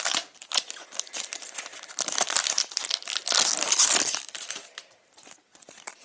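Foil wrapper of a Pokémon trading-card booster pack crinkling and tearing as it is opened by hand and the cards are pulled out. The crackling dies down about four seconds in, leaving only a few faint clicks and rustles.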